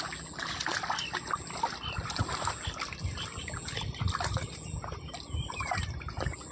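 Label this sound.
bird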